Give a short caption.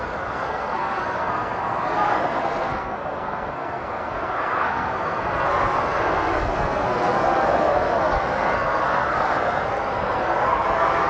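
Motorway traffic.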